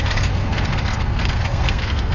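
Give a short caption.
GM three-quarter-ton pickup in four-wheel drive, heard from inside the cab: a steady low engine and drivetrain rumble with road noise.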